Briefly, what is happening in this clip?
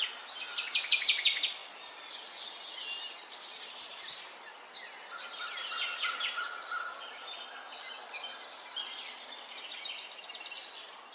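Small songbirds chirping and trilling in quick runs of high notes, phrase after phrase with short gaps between.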